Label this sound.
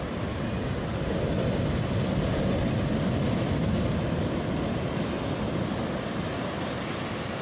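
ocean waves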